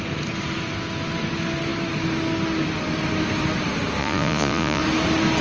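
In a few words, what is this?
machine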